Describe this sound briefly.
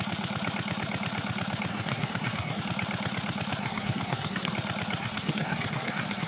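Small Petter-type diesel engine running steadily at a tube well, its exhaust beating in a rapid, even rhythm, with the pump's outflow gushing and splashing into the water channel.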